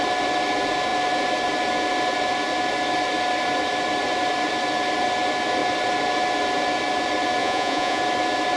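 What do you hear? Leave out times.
Power inverter running a load of about 260 watts: a steady fan whir with a steady high whine over it.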